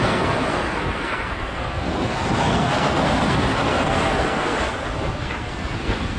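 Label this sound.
ocean surf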